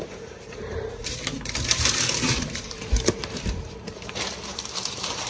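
Rustling with scattered light clicks and knocks, strongest in the first half, with one sharper knock about three seconds in, as items are handled.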